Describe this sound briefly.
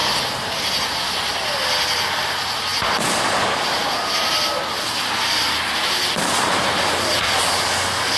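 Fireworks display.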